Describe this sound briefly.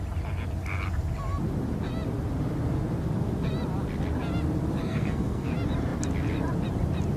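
A flock of flamingos calling: many short honking calls, scattered and overlapping, over a steady low rumble.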